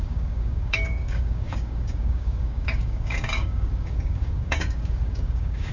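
Small metal bicycle parts clinking and knocking together as they are handled, about half a dozen separate clinks, over a steady low rumble.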